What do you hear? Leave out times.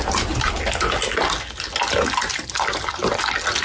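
Two German Shepherd dogs chewing and crunching food.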